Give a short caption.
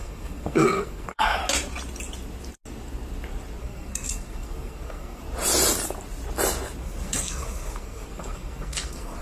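Close-miked eating sounds.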